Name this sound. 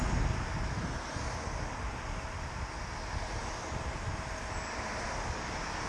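wind noise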